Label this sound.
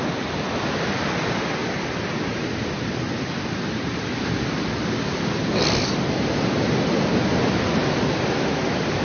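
wind and surf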